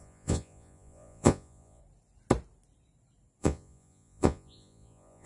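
Large kitchen knife chopping a boiled chicken neck into pieces on a wooden stump chopping block: seven sharp knocks about a second apart.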